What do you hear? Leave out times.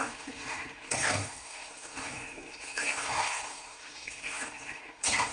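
A spatula stirring and scraping chicken liver pieces around a metal kadhai as they fry in ginger-garlic paste.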